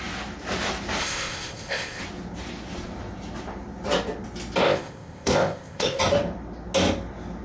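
A handful of sharp knocks and clatters in a kitchen, spaced over a few seconds, after a stretch of soft rustling.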